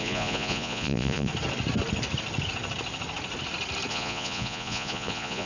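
Steady mechanical whirring rattle of a four-seat pedal surrey bike's chain and wheels rolling along a paved path, with a few louder bumps about half a second in.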